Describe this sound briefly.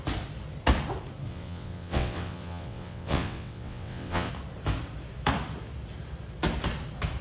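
Gloved punches and kicks landing on a partner who catches, covers and checks them.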